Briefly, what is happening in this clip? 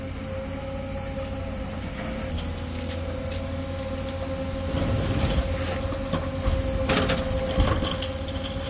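Diesel engines of JCB backhoe loaders running under load with a steady whine, while a derailed coal wagon is lifted and shifted.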